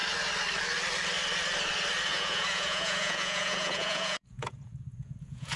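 Radio-controlled Mercedes-Benz model dump truck running as it drives: a steady motor and gear whine over a constant low hum. It cuts off suddenly about four and a half seconds in, followed by light clicks and scrapes of small plastic toys being handled.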